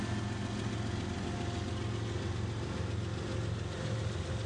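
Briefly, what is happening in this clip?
A lashup of Canadian Pacific GE diesel locomotives (ES44AC and AC4400CW) passes at close range with a steady low engine drone.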